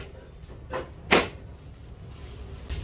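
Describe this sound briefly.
Meat cleaver chopping through a cooked chicken onto a cutting board.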